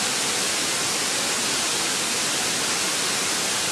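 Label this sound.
waterfall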